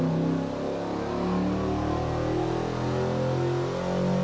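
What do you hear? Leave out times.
A 393-cubic-inch Ford Cleveland V8 on an engine dynamometer, running loud under load on petrol alone with its LPG liquid injection switched off. It holds a fairly steady pitch.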